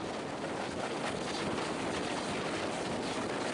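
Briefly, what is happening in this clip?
Steam-hauled train running, heard from an open carriage window as a steady noise of wind and wheels.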